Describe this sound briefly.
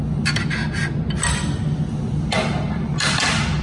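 Metal lab tongs clicking against glassware and the bench as a copper cube is moved from hot water into a cup of cold water.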